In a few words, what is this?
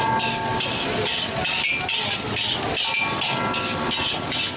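stir-frying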